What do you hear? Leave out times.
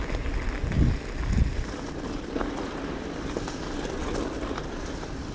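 Steady rolling rumble of a bicycle ride.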